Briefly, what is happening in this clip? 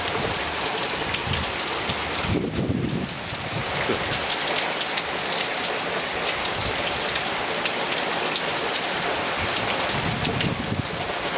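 Hard rain pouring onto brick paving and a swimming pool: a steady dense hiss of countless drops splashing, with a few brief low rumbles.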